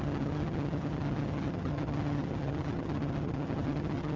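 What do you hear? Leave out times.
Loud, steady cabin noise of a Boeing 737-800 in flight: the roar of its CFM56 turbofan engines and rushing air, heard from a window seat, with a steady low hum under it.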